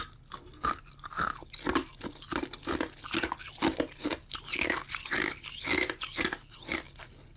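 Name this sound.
crunching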